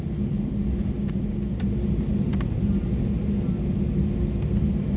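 Cabin noise of an Airbus A320 taxiing: a steady low rumble from the jet engines at taxi power with a steady hum, and a few faint clicks.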